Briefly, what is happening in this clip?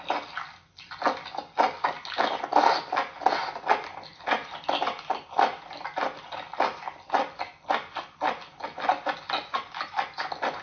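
Close-up eating of raw baby octopus: wet chewing and mouth smacks, many small clicks in quick succession.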